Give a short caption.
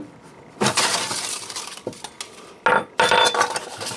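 Thin sheet-metal windscreen panel being handled and rolled into a cylinder by hand on a wooden bench.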